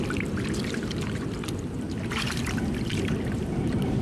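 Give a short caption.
Muddy water splashing and sloshing as hands and a plastic basket scoop through a shallow puddle, with many short irregular splashes.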